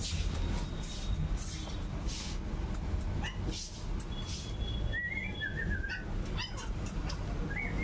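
Lhasa Apso puppies playing on a tiled floor: scuffling and clicking, then high, wavering whimpers twice in the second half, over a steady low hum.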